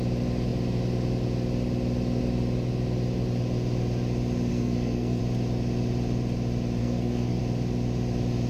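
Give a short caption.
Piston engine and propeller of a single-engine Piper light aircraft droning steadily in flight, heard inside the cockpit as a loud, even hum that holds one pitch throughout.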